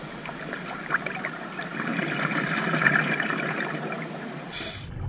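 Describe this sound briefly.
A scuba diver breathing through a regulator, heard underwater through the camera housing: fizzing and crackling of exhaled bubbles.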